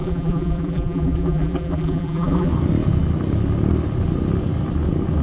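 Steady low rumble of a motor scooter cruising along, mixed with wind buffeting the microphone.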